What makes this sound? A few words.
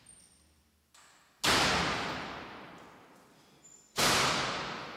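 bang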